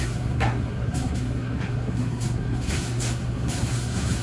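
Sneakers scuffing on the gym floor during side-to-side banded squats: several brief scrapes and a short rising squeak about half a second in, over a steady low background hum.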